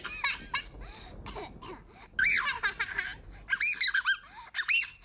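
A girl's high, squeaky voice laughing in character, breaking into a run of short rising-and-falling squeals from about two and a half seconds in.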